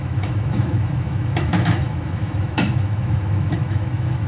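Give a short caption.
Kitchen background: a steady low hum with a few short, light knocks and clatters scattered through it.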